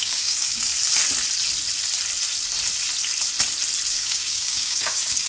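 Duck breast frying skin side down in its own rendered fat in a nonstick pan: a steady sizzle with scattered small crackles. It stops abruptly near the end.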